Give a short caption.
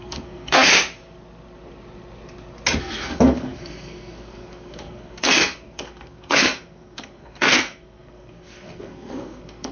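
Bostitch pneumatic stapler firing staples into wooden beehive frame joints: a dozen or so sharp shots at irregular intervals, with softer knocks of the frame being handled between them. The air supply to the stapler is giving trouble.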